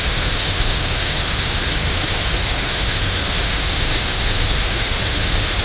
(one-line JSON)
{"title": "燕潭, 臺南公園, Tainan City - Sitting next to the pool", "date": "2017-02-18 16:32:00", "description": "Sitting next to the pool, Traffic sound", "latitude": "23.00", "longitude": "120.21", "altitude": "16", "timezone": "Asia/Taipei"}